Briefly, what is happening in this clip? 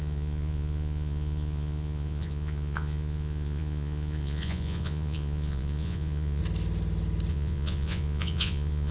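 Sticky squelches and soft clicks of glittery slime being stirred and squeezed out of a plastic piping bag.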